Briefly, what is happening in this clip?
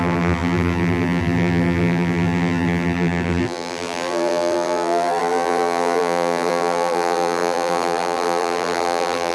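Manitex boom truck crane running as it hoists a rooftop package unit: a steady low engine rumble.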